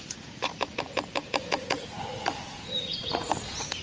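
A quick, even run of about eight sharp clicks, some five a second, then a few single clicks as the angler handles small gear over his bait box; birds call faintly, with a dove cooing near the end.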